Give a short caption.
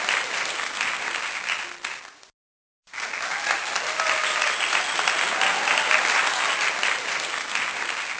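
Crowd applauding, a dense steady clapping.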